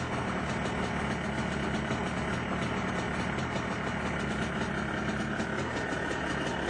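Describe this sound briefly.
Cold start of a 2002 Yamaha Blaster's single-cylinder two-stroke engine on full choke after weeks unused: a few kicks of the kick starter.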